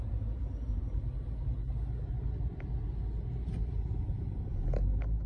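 Steady low rumble of a car heard from inside the cabin, with a few light clicks near the end. It cuts off abruptly just before the end.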